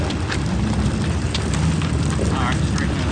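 Drag-strip background: a steady low rumble with people's voices nearby and a few scattered clicks.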